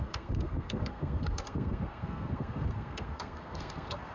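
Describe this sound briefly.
Socket ratchet on an extension clicking in short, irregular strokes as it snugs a door mirror's mounting bolts, with dull handling knocks against the car door.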